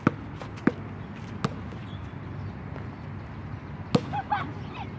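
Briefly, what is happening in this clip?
Basketball bouncing on a hard outdoor court.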